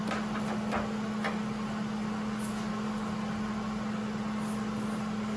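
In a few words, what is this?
welder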